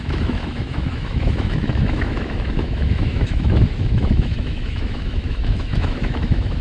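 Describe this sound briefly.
Wind rushing over the camera microphone, mixed with the tyres and frame of a mountain bike jolting along a dirt singletrack at speed, as a steady rough noise with uneven bumps.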